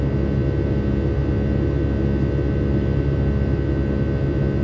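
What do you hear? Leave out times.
Boeing 757-300's Pratt & Whitney PW2000-series turbofan heard from a cabin seat beside it during the climb after takeoff: a loud, steady engine buzz over a low drone, with a slow regular beat pulsing through it.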